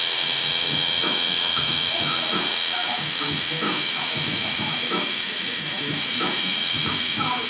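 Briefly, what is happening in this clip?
Electric tattoo machine running steadily with a high, even buzz while lining an outline.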